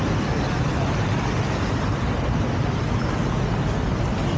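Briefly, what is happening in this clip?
Steady city traffic noise: a low, even rumble of vehicles on the surrounding streets, with no single distinct event.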